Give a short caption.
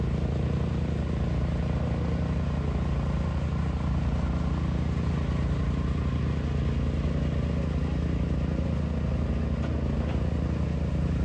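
Heavy diesel engine of the concrete pumping equipment running steadily.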